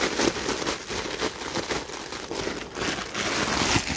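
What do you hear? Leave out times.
Clear plastic bag crinkling and rustling as balls of yarn are pushed back into it by hand.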